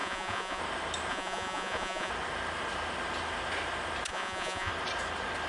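Mobile crane's engine running steadily at an even pitch, with one sharp knock about three-quarters of the way through.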